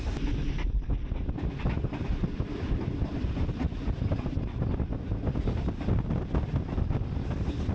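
Wind buffeting the microphone from a passenger train running at speed, over the train's continuous low rumble.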